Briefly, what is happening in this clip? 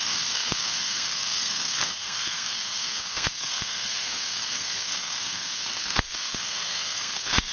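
Fiber laser cutting machine cutting 1 mm stainless steel sheet.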